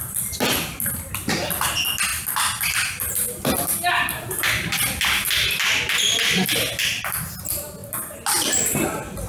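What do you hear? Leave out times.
Table tennis rallies: the ball clicking off rubber paddles and bouncing on the table in quick exchanges, with short pauses between points.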